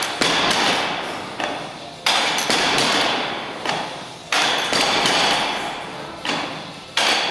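A 303-pound barbell loaded with bumper plates is set down hard on a lifting platform after each Pendlay row rep. Each landing is a thud with the plates ringing and rattling as it fades, repeating about every two seconds, with lighter clinks in between. The sound cuts off suddenly near the end.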